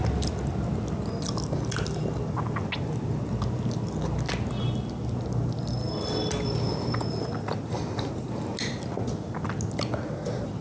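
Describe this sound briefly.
Close-up chewing of pomfret fish curry eaten by hand, with many short, sharp clicks and smacks scattered throughout.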